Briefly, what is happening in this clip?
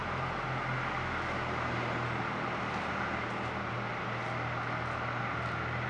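Diesel locomotive of a freight train, a WDG 3A, with its engine running steadily: a low, even hum over a constant hiss.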